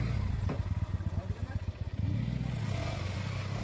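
Small motorcycle engine running at low revs, pulsing unevenly with the throttle for the first couple of seconds, then running steadier. A sharp click comes in under a second in.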